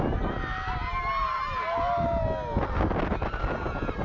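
Riders on a swinging boat ride yelling and whooping: several long cries that rise and fall in pitch and overlap, over steady wind buffeting the microphone as the boat swings.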